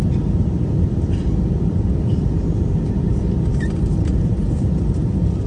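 Steady low rumble of engine and airflow noise inside the cabin of an Airbus A320-200 in flight on descent, heard from a window seat over the wing.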